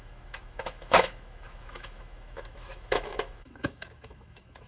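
Hard plastic clicks and knocks as a plastic cake stand and its clip-on parts are handled, with one loud click about a second in and a cluster of knocks near three seconds.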